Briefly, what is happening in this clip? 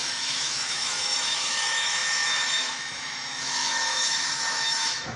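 A power saw cutting through wood.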